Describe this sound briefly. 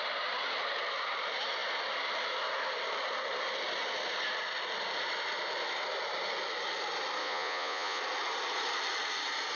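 Lockheed Martin F-35B hovering on its Pratt & Whitney F135 jet engine and shaft-driven lift fan: a loud, steady jet roar with faint tones that wander slowly in pitch.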